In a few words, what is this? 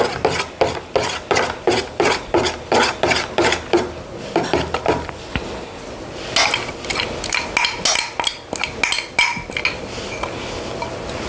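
mixing bowl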